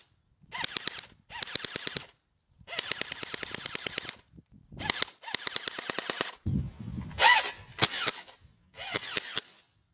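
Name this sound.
airsoft gun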